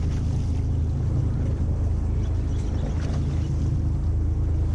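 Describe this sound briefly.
Fishing boat's engine running at a steady low hum, with wind and sea noise over it.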